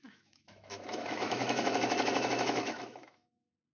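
Electric domestic sewing machine stitching a hem in fabric: it starts about a second in, runs at a steady fast rate of needle strokes for about two and a half seconds, then stops.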